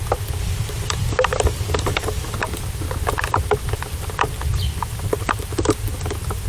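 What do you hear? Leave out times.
A squirrel right at the trail camera, making irregular sharp clicks and taps close to the microphone.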